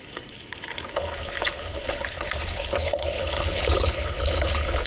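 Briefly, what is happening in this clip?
Riding noise picked up by a bike-mounted action camera as a mountain bike rolls over a gravel track: a steady rumble of tyres on gravel and wind on the microphone, with scattered knocks and rattles from bumps.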